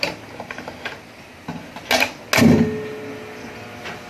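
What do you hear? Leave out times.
A cassette pushed into the slot of a Pioneer car cassette deck: a few light clicks and rattles.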